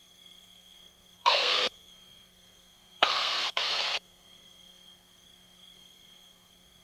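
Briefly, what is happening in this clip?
A faint steady high-pitched whine over a low hum on the cockpit audio feed, broken by three short bursts of harsh radio static that start and stop abruptly.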